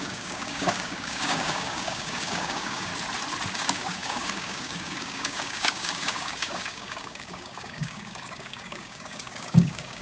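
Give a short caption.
Water pouring from a plastic bucket into a small garden pond, splashing and trickling.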